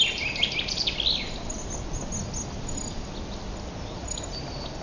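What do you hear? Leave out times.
Countryside ambience.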